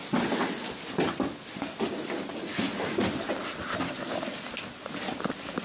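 Scattered light clicks and knocks at uneven intervals inside a cave, with faint scuffing in between.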